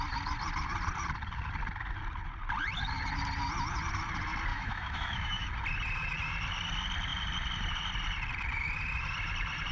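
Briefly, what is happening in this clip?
Motor of a 1/10-scale Redcat RC monster truck whining as it drives.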